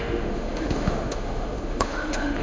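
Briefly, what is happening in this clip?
Badminton rally in a sports hall.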